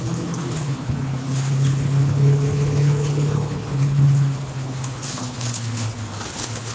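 A steady low engine-like hum with a few pitched tones, dipping briefly a couple of times. About four and a half seconds in it is joined by crackly rustling of paper food wrappers.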